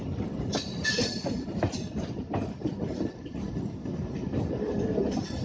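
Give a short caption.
Suburban electric local train (EMU) running on the track, heard from its open doorway: a steady rumble of wheels on rails with a run of quick clicks over the rail joints.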